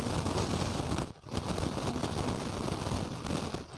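Crackling, rushing noise with several sharp clicks scattered through it.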